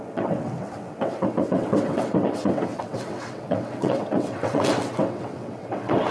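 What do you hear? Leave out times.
Many New Year's fireworks going off at once: a dense, irregular crackle of bangs from aerial shells, rockets and firecrackers.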